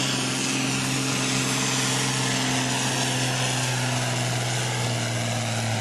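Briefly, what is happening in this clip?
John Deere 4440 tractor's diesel engine running hard and steady under load during a tractor pull.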